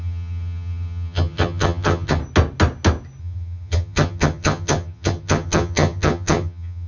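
Hammer tapping a 9mm socket to drive a bearing into a 3D-printed plastic pedal body clamped in a bench vise. It comes in two quick runs of sharp taps, about five a second, then a few lighter taps near the end.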